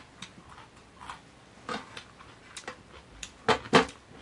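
Scattered small clicks and light knocks of tableware being handled on a low table, with two louder knocks close together near the end.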